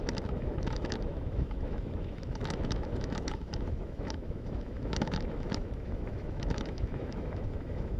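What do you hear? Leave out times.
Mountain bike rolling over a gravel track, its tyres rumbling steadily, with wind buffeting the camera microphone and frequent short rattles and clicks from the bike over the stones.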